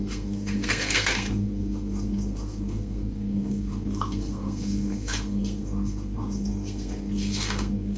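Chip-shop paper wrapper rustling and crinkling in short, irregular bursts as fingers pick through chips lying on it, loudest about half a second in, over a steady low hum.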